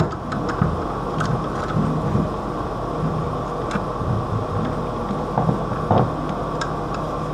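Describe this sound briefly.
Scattered small clicks and knocks of hands threading and handling a plastic water supply fitting under a toilet tank.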